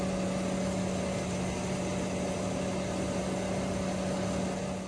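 Service truck's diesel engine running with the Stellar crane's drive working as the boom is raised by remote, a steady mechanical hum with a held tone that stops suddenly at the end.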